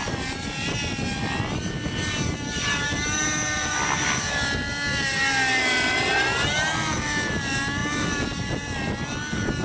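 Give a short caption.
Radio-controlled TZ50-V2 helicopter with torque-tube tail drive in flight, its whine rising and falling in pitch over and over as it manoeuvres.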